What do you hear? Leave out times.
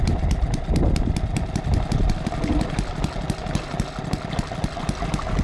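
Banggood model hit-and-miss engine running fast, driving a 70 mm boat propeller directly in water.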